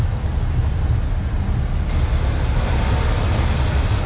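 Vehicles rolling past close by on asphalt: tyre and engine noise over a heavy low rumble of wind buffeting the microphone, the hiss getting brighter about halfway through.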